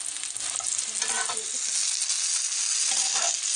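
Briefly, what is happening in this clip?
Dough buns sizzling as they fry in a little olive oil in a stainless steel pan, with a metal spatula scraping and tapping against the pan.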